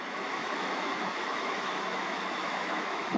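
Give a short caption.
Diesel multiple unit's engine running at the platform, a steady rushing drone.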